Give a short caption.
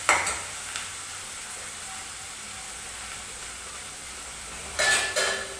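Chopped onion frying in oil in a steel pan on a gas burner, a steady sizzle for a dal tadka. Sharp clicks break in now and then.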